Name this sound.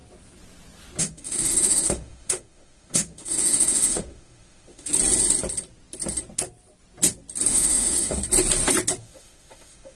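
sewing machine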